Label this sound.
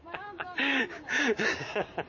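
laughter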